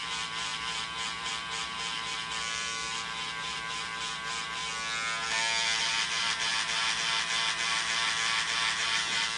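Steady electric buzz of a small motor, with a hiss that gets louder about five and a half seconds in.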